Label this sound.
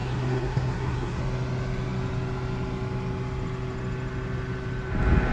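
machine hum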